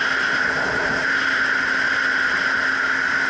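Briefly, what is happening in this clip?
Jet ski engine and jet pump running at a steady cruising speed over the rush of water. The engine note holds level.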